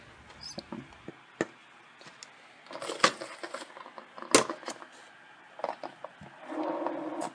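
Handling noises as art supplies are moved about on a table covered with plastic sheeting: rustling, scattered knocks and clicks, one sharp click near the middle, and a short rubbing sound near the end as the plastic cake turntable is handled.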